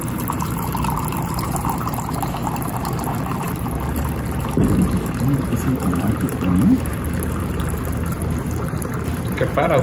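Electric desk water dispenser pumping a thin stream of water into a ceramic mug, a steady trickle and splash as the mug fills. There is a single sharp knock about four and a half seconds in.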